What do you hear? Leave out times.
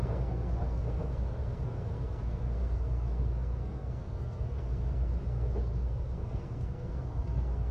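Electric commuter train running at speed, heard from inside the carriage: a steady, loud low rumble of wheels on rail, with a few short clicks and rattles.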